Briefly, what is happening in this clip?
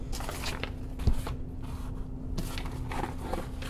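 Large printed paper sheets rustling and sliding against each other and the tabletop as hands shuffle through them, in irregular crinkles and scrapes.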